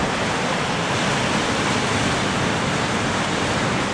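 Sea waves breaking and washing against a rocky shore, a steady rush of surf with no distinct crashes.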